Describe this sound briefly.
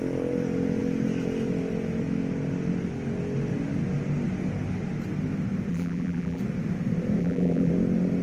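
Motor traffic running past.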